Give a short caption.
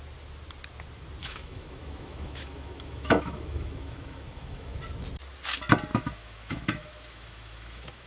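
A knife chops chunks off a raw purple yam and the pieces drop into a clay pot, making irregular sharp cuts and knocks about a dozen times. An insect trills steadily on one high note behind them.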